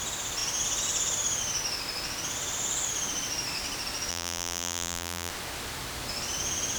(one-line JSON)
{"title": "Hong Kong Trail Section, High West, Hong Kong - H006 Distance Post", "date": "2018-07-11 12:11:00", "description": "The sixth distance post in HK Trail, located at the north-northeast of High West, filled with trees and a lots of birds rest there . You can hear the unique calling of birds like Fire-breasted Flowerpecker or Yellow-browed warbler.\n港島徑第六個標距柱，位於西高山東北偏北，樹木繁盛，吸引不同雀鳥休息。你可以聽到如紅胸啄花鳥或黃眉柳鶯等的獨特叫聲，可算是鳥語花香。\n#Birds, #Bee, #Plane", "latitude": "22.27", "longitude": "114.14", "altitude": "365", "timezone": "Asia/Hong_Kong"}